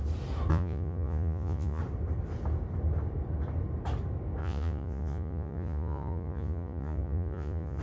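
A steady low rumble with a few faint knocks scattered through it.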